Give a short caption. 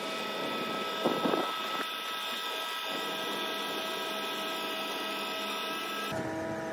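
Truck-mounted crane running steadily while it holds a yacht aloft, a steady engine hum carrying a high whining tone.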